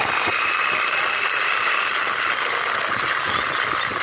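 Motorcycle in motion: a steady engine hum mixed with even road and wind noise.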